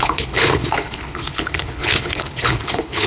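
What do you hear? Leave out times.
Slime being pressed and squeezed, giving dense, sharp crackling and popping clicks.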